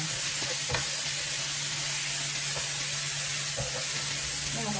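Minced pork and mushrooms sizzling in a hot nonstick frying pan while a spatula stirs and scrapes them, with one sharp tap of the spatula about a second in.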